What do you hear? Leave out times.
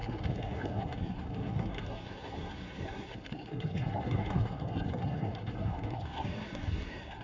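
Underwater sound of a scuba diver breathing through a regulator.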